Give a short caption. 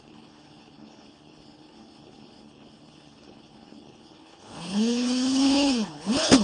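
Webra 61 glow engine with a tuned pipe, driving a RamTec ducted fan with a cut-down RK40 rotor on a test stand. It runs faintly at idle.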